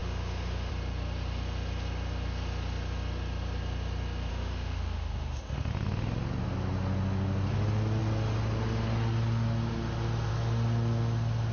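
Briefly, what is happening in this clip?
Riding lawn mower engine running.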